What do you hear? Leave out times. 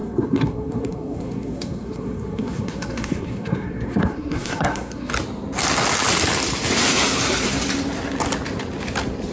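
Kitchen handling sounds of ladyfinger biscuits being laid into a glass baking dish: scattered light clicks and taps.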